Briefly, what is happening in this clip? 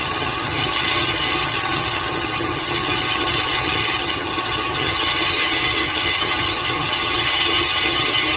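KitchenAid Ultra Power tilt-head stand mixer running steadily, its beater churning cream cheese, sugar and eggs in a stainless steel bowl.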